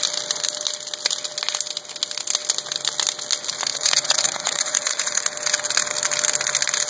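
Large bonfire of brush, branches and lumber boards burning, crackling with many sharp, irregular pops.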